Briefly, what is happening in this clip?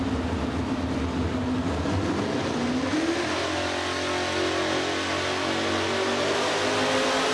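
Pro stock pulling truck's engine idling.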